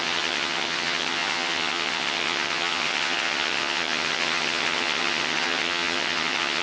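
Steady, even hiss of ocean surf, with no single wave crash standing out.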